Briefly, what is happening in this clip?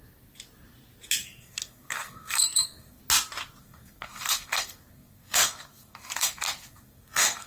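Hard plastic toy guns clacking and clicking as they are picked up, handled and set down in a pile.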